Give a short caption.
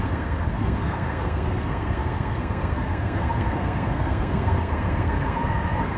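Passenger ferry's engines running with a steady drone.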